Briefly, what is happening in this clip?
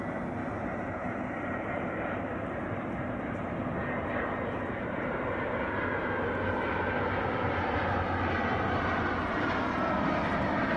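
Frontier Airbus A319 jet landing, its engines' whine growing louder as it approaches and gliding down in pitch as it passes.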